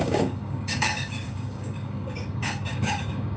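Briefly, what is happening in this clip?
Kitchen clatter: dishes and utensils clinking a few times.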